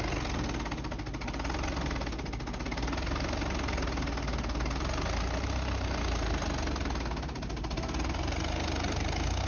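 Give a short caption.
Belarus tractor's diesel engine running under load as it pulls a fully loaded trailer, its low rumble swelling and easing several times.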